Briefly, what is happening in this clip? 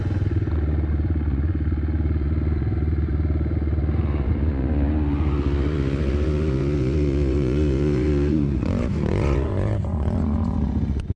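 Sport quad's single-cylinder engine being ridden hard, revs repeatedly climbing and dropping back as the throttle is worked.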